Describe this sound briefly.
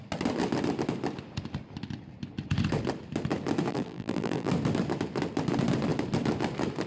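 Aerial fireworks going off in a rapid, near-continuous barrage of bangs and crackles.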